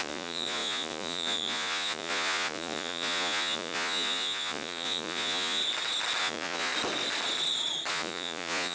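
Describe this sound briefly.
Strings of firecrackers going off: a dense, continuous crackle of rapid pops that runs without a break.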